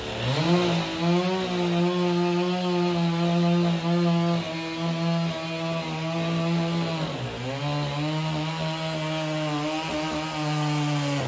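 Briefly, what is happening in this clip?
Chainsaw running steadily while cutting wood.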